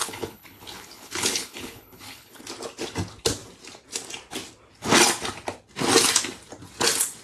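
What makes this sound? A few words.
slime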